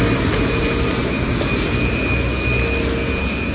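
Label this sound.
vehicle engine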